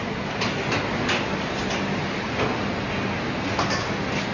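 Steady drone of commercial kitchen ventilation, with a low hum under it and a few light knocks and clatters.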